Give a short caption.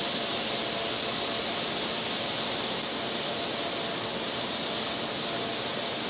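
Dual-action airbrush spraying paint: a steady hiss of compressed air from the nozzle, easing slightly over the stretch.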